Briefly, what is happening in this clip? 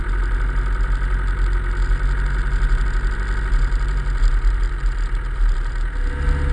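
Land Rover Discovery driving along a rough track, engine and road noise heard muffled through the bonnet-mounted GoPro's sealed housing.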